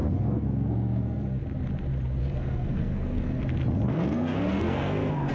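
1996 Mustang GT's four-valve V8 running at a low, steady speed, then revving hard about four seconds in as the rear tyres break loose into a burnout. Tyre squeal joins the engine for a second or so. The revs dip and then climb again near the end.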